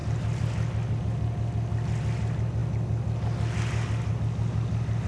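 A steady low engine drone with a fast, even pulse, with washes of hiss about every second and a half like small waves lapping.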